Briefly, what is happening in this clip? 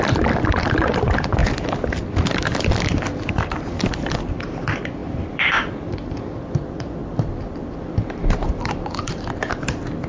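Clicks and rustling as a plastic bottle of sikhye is handled.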